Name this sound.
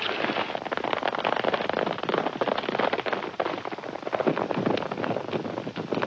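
cattle, horses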